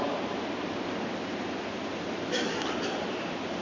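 Steady background hiss and hall noise from the sermon's sound system in a pause between phrases, with one short faint sound about two and a half seconds in.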